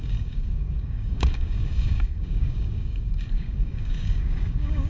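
Wind rumbling over a body-worn action camera's microphone as a skier runs through deep snow, with the skis hissing through powder. A single sharp knock comes about one and a half seconds in, and near the end a voice starts a wavering, sung note.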